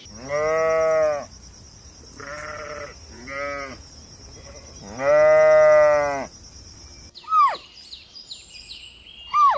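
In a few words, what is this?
goat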